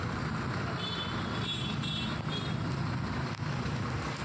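A bus's engine running and road noise heard from inside the moving bus, steady throughout. A quick series of short high beeps sounds about a half to two seconds in.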